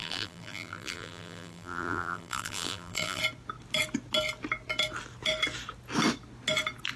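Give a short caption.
Close-up crunchy chewing of chatpate, a spicy Nepali puffed-rice snack.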